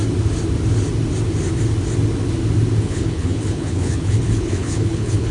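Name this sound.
pencil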